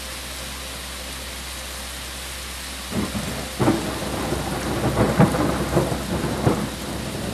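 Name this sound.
thunderstorm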